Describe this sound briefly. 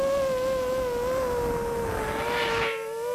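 FPV quadcopter's motors and propellers whining, the pitch wavering up and down with the throttle.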